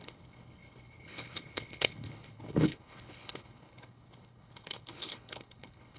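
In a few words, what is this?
spinning top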